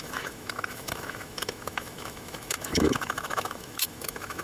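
Hard drive spindle motor's mounting screws being unscrewed from the drive's chassis: a run of small, irregular metal clicks and scrapes, with a duller knock about three seconds in.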